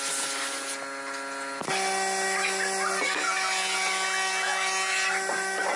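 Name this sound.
power tool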